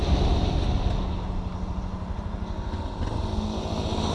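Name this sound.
motorcycle engine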